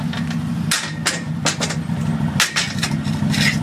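Aluminium loading ramps clanking as they are handled and set down on paving: about four sharp metal knocks, the loudest near the end, over a steady low hum of an idling engine.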